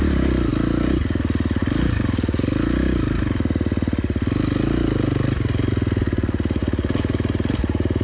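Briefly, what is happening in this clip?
Dirt bike engine running as the bike is ridden along rough, wet singletrack, its note swelling and easing with the throttle, with a few knocks from the bike over the ground.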